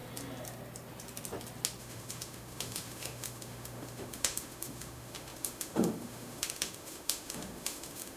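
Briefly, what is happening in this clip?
Kindling fire crackling and popping in the open firebox of a coal-fired steam boiler as it catches among the coal.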